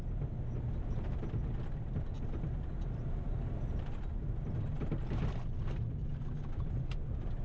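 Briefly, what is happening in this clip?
Heavy rigid truck's diesel engine running steadily under way, a continuous low drone mixed with road noise.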